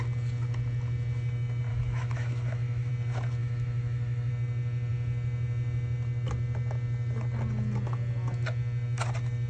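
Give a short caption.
Steady low electrical hum, with scattered light clicks and rustles of the headset's packaging being handled.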